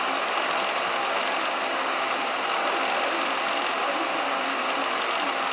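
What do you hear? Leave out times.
A steady, unchanging hiss with a faint hum underneath: continuous background noise in the room.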